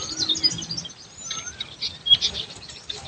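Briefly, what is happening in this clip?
Cisticola nestlings begging: a quiet, dense chorus of rapid high-pitched chirps.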